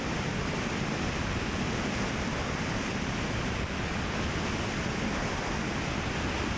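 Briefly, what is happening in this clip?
Wind rushing over the microphone of a camera flown high in the air: a loud, steady, unbroken rush with no pitched motor whine or separate events.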